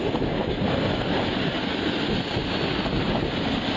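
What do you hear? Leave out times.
EU07 electric locomotive and its passenger coaches arriving: the rumble and clatter of wheels on rail grows louder as the train approaches and rolls past.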